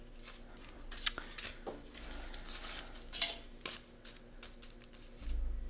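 Paper banknotes being handled and shuffled on a table, with soft rustles and scattered light clicks and one sharp tap a little under one and a half seconds in.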